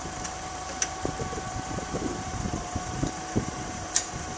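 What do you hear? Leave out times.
Forklift engine running while it lifts a truck frame by a chain.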